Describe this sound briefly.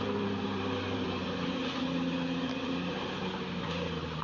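Caterpillar D6R XL bulldozer's diesel engine running under load while the dozer pushes soil and brush.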